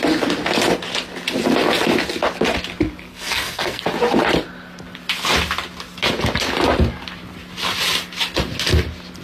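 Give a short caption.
Foil sheet-mask sachets rustling and crinkling as they are handled, with repeated sharp taps and knocks as stacks of packets are squared up and set into a drawer.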